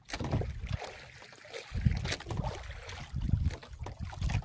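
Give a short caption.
Sea water splashing and lapping irregularly against the hull of a small wooden outrigger boat.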